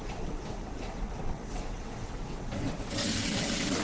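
Electric sewing machine stitching purple piping onto a dress neckline: a low hum, then a short burst of fast stitching about three seconds in, lasting roughly a second.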